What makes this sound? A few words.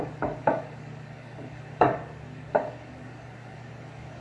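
baking dish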